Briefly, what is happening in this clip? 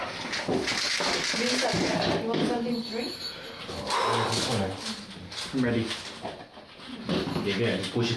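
Plastic 3x3 speedcubes being turned rapidly by hand, a stream of quick clicks and clacks.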